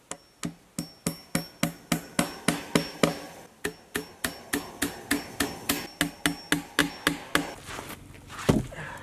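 A hammer driving fencing staples to fasten welded-wire fencing down to a log: quick, even blows, more than three a second, with a brief pause partway and a stop about three-quarters of the way in. One heavier thud follows near the end.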